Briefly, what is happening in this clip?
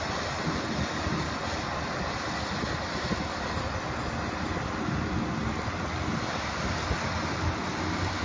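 Crawler rice combine harvesters running steadily while cutting rice: engines and threshing machinery making a dense, even noise with a low hum underneath.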